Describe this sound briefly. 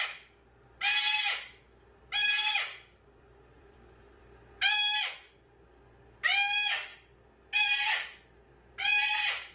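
White cockatoo calling over and over.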